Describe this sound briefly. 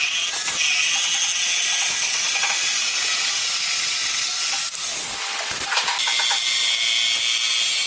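Bosch corded jigsaw running and cutting a curved line through a thick pine board.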